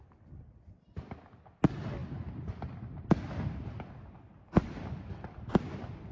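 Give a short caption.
Fireworks display.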